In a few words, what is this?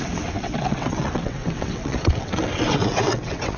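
footsteps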